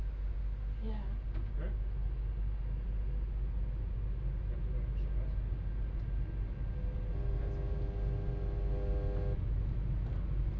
Hamm, Hauptbahnhof, main station. the train can't continue because of an electrical defect. doors are open, people waiting in and outside, making phone calls, talking, ideling. a train passes at the opposite track. a strange periodic hum from a hidden control panel indicates malfunction.
(tech note: Olympus LS5, OKM2, binaural.)
Hamm, Germany, 15 April 2012, 19:15